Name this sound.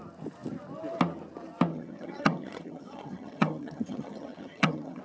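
drum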